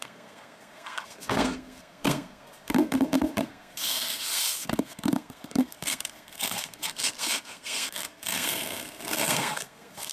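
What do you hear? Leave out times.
A cardboard parcel and its plastic packaging being torn open and handled.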